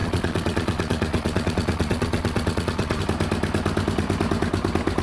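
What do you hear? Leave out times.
Yamaha XT600E single-cylinder four-stroke idling with an even beat through an open Endy aftermarket silencer with its dB killer removed.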